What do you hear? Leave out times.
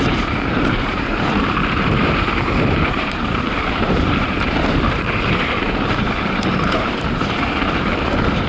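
Mountain bike rolling over a snowy forest trail.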